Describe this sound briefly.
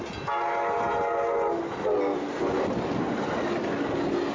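A diesel locomotive's horn sounds three long blasts as the train approaches. Rushing wind and train noise follow.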